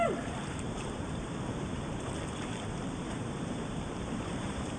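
Whitewater of a river rapid rushing steadily over rocks, with a short shouted call from a voice just at the start.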